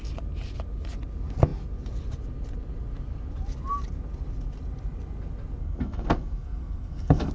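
Trading cards and a foil-wrapped card pack being handled: faint rustling with a few sharp taps, the sharpest about one and a half seconds in and two more near the end, over a steady low hum.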